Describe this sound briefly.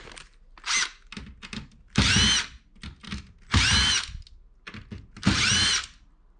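Cordless drill spinning in short bursts, each a brief rising whine, as it runs screws out of a POS terminal's case.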